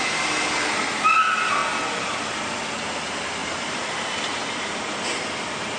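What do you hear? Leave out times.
Peugeot 206 hatchback driving slowly into a parking bay in an underground car park, its engine running under a steady hum.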